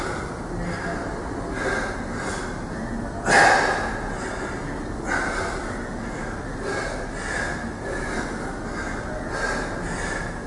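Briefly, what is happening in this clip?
A man breathing hard and fast while doing pull-ups.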